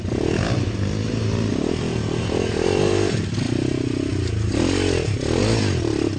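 A YX 140 cc pit bike's single-cylinder four-stroke engine running close by, revving up and down in a series of rising and falling blips as it is ridden slowly over rough dirt.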